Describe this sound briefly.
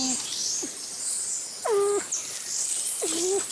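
Forest ambience.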